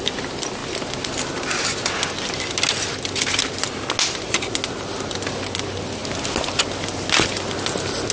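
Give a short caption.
Wood campfire crackling, with irregular sharp pops, a few of them loud. Now and then aluminium foil crinkles as hands work over it.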